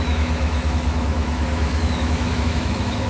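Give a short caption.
A steady low hum, with a faint high chirp that falls in pitch a few times.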